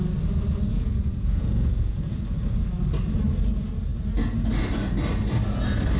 cologne, deutz mülheimer str, gebäude, visual sound festival, michael vorfeld - koeln, deutz mülheimer str, gebäude 9, visual sound festival, marcus schmickler
soundmap nrw: social ambiences/ listen to the people - in & outdoor nearfield recordings